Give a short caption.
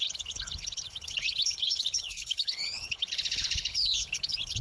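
European goldfinch singing: a long, fast run of twittering, tinkling notes without a break.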